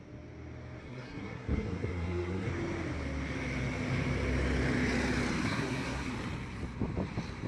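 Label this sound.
bus engine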